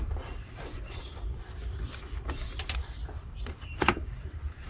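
Scattered light clicks, taps and rustling as an electrical cable is pushed and tucked under plastic interior trim and carpet by hand, with a sharper click a little over three and a half seconds in. A low rumble sits underneath.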